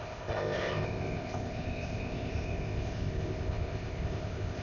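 A steady machine drone: a held, pitched whine over a low rumble, starting abruptly about half a second in.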